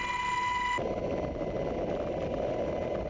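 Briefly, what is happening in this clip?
Helicopter heard from inside the cabin: steady turbine and gearbox whine with rotor noise.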